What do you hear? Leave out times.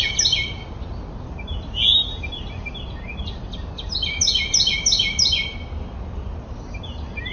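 Forest birdsong.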